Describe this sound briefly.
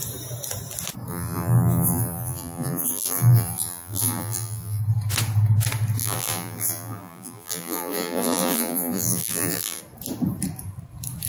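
Wood fire of branches burning in a metal grill tray, crackling with frequent sharp pops.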